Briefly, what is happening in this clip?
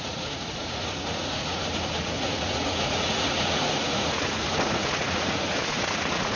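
Small cone-shaped ground fountains spraying sparks.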